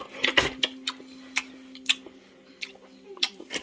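Scattered small clicks and taps of hot dogs being handled and laid into a metal baking pan of lasagna layers, over a faint steady hum.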